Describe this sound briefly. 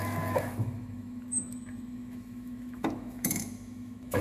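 Lathe running steadily, humming, while an M24 tap held in the tailstock cuts a thread into a spinning stainless steel bar.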